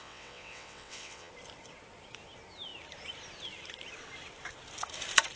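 Small birds calling in the field, with short falling chirps about three seconds in. About five seconds in comes a quick run of sharp clicks and rustles, one snap louder than the rest.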